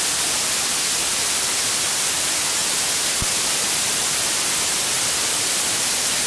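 Steady, even hiss with no other sound in it, apart from a single short click a little under three and a half seconds in.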